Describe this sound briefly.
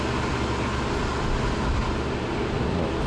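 A steady droning machine hum, with a few faint metallic clicks as a 5/8 wrench turns the bolt of a transmission seal-puller tool.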